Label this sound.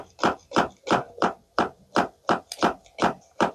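toy knife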